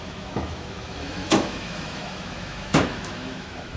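The plastic front fan grille of a Samsung air conditioner outdoor unit being unclipped and pulled off: two sharp clicks about a second and a half apart, with a fainter knock before them.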